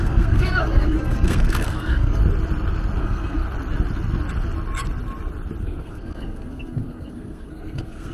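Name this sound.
wind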